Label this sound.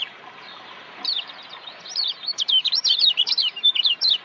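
white-eye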